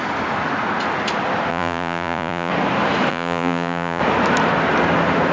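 Road traffic noise that grows gradually louder, with the low hum of a passing vehicle's engine joining about halfway through.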